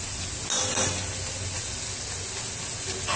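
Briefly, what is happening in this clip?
Hot oil sizzling steadily around boondi frying in an iron kadai, with a perforated metal spoon stirring and clinking against the pan.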